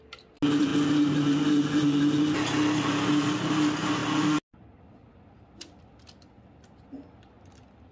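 Countertop blender motor running at full speed for about four seconds, blending cream cheese batter until smooth: a loud steady hum with a high whine, stopping suddenly. A few light clicks come just before it starts.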